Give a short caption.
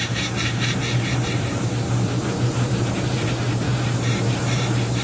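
Airbrush hissing as it sprays paint.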